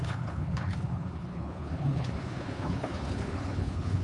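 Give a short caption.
Street traffic: a steady low rumble, with a few sharp clicks and taps scattered through it.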